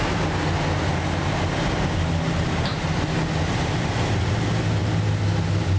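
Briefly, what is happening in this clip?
Chevy van engine under hard acceleration, heard from inside the cab, climbing in pitch.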